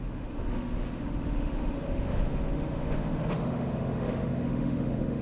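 Tail end of a stainless steel passenger train rolling slowly past, with wheel clicks over the rail joints and a steady droning engine hum that fades near the end as the last car goes by.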